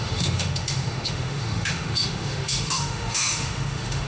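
Aluminium pressure cooker lid being twisted open and taken off, then the inner steel container of cooked dal gripped inside: a run of sharp metal clicks and clanks, the loudest about three and a half seconds in. The pressure has already settled, so there is no hiss of steam.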